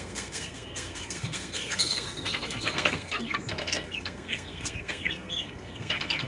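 Eight-week-old chickens peeping softly in many short, high cheeps, with rustling and brief wing flutters.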